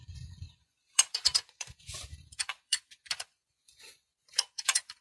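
Metallic clicks of a 10 mm wrench tightening the exhaust nuts on a motorcycle cylinder head, coming irregularly in short clusters.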